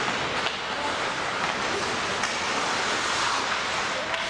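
Steady din of spectators at a game, with indistinct voices and a few faint sharp knocks.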